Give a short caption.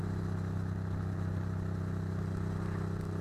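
Ducati GT1000's air-cooled V-twin through Termignoni exhausts, heard close to the pipes.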